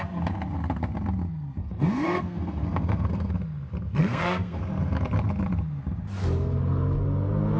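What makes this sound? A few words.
car exhaust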